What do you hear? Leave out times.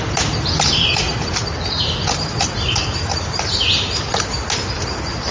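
Pileated woodpecker excavating a tree trunk: irregular, sharp pecks of its bill chiselling into the wood. High bird calls that fall in pitch come and go behind the pecking.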